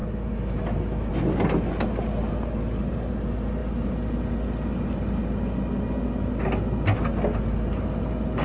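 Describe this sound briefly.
Hidromek backhoe loader's diesel engine running steadily as its excavator bucket works in a flooded pit. Scattered knocks and clunks come from the bucket shoving boulders.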